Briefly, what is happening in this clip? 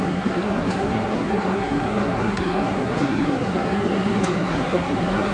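Stockholm commuter rail X10 electric train running with a steady electrical hum.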